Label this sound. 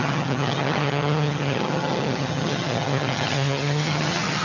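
car engine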